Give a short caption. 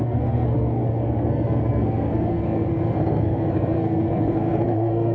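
Motorcycle engine running under way, its note sliding slowly up and down with the throttle and changing abruptly a few times, as at gear changes.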